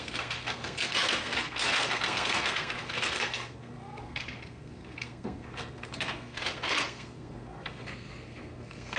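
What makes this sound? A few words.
handling noise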